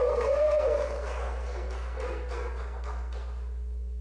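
A wavering voice-like tone and light taps echoing in a large hall, fading out about a second in to a steady low hum.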